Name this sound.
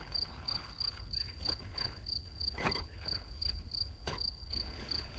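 cricket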